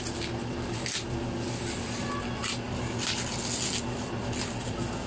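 Thin white foam packing wrap rustling and crackling in short, irregular bursts as hands tear and peel it off a boxed machine, over a steady low background hum.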